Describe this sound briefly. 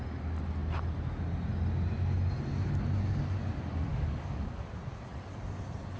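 Road traffic.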